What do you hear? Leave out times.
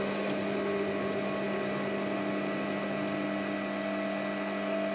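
Warco mini lathe running at a steady speed.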